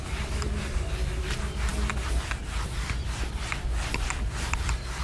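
Whiteboard duster rubbed back and forth across a whiteboard to erase marker writing: a quick run of short scraping strokes.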